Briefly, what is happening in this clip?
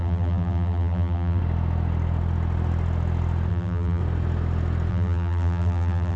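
Ursus C-360 3P tractor's four-cylinder diesel engine running at a steady, unchanging engine speed as the tractor drives across the field, a low, even drone.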